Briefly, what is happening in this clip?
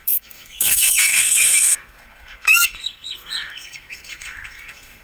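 Rose-ringed parakeet screeching: two short sharp calls.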